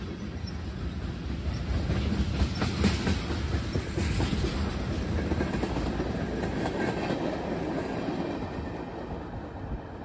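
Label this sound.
freight train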